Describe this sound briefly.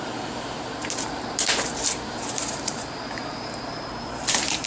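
Siamese cat pawing and grabbing at a feather on bedsheets: scattered sharp scratches and short fabric rustles that come in several flurries.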